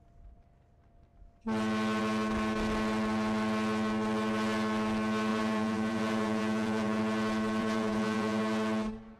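A ferry's steam-style ship whistle sounds one loud, steady, long blast of about seven and a half seconds, then cuts off. It is the prolonged fog signal that a ship under way gives in fog.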